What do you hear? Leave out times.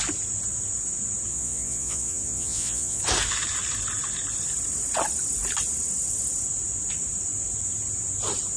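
Steady high-pitched insect chorus, with a few scattered sharp clicks and knocks.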